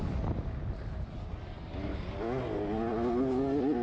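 65cc two-stroke motocross bike engine heard from onboard: the revs drop about a second in, then climb and waver up and down as the rider works the throttle, with wind and ground rumble underneath.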